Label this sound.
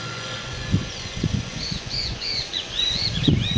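bird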